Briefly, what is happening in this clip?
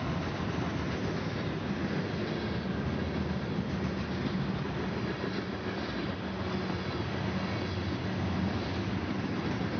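BNSF freight train's GE ES44DC lead locomotive sounding its multi-note horn as it approaches: two long blasts, a short one and a final blast, the grade-crossing signal, over the diesels' low rumble.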